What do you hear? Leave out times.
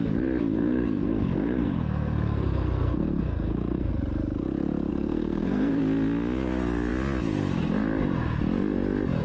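Yamaha YZ250FX dirt bike's 250 cc single-cylinder four-stroke engine being ridden hard off-road, its pitch rising and falling constantly with the throttle.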